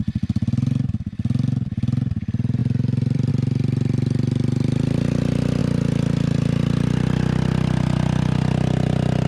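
Small petrol engine of a cheap kids' quad bike, ticking over with separate firing pulses for about a second, then revved hard and held at high revs under load as its 25-inch tyres churn through a muddy bog hole, with water splashing.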